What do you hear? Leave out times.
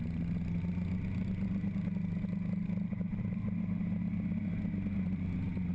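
Motorcycle engine running under way, heard from on board the bike, its note shifting in steps as the rider works the throttle and gears.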